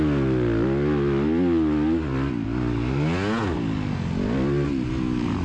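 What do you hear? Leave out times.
Honda CRF250R's single-cylinder four-stroke engine being ridden hard, revving up and dropping back over and over as it accelerates and shifts gears.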